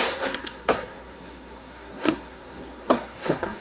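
Several light plastic clicks and taps, irregularly spaced, from hands handling the open bin and lid of an iRobot Roomba i7+ Clean Base after a disposal bag has been fitted.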